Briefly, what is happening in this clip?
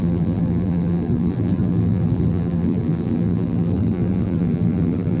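Airliner cabin noise.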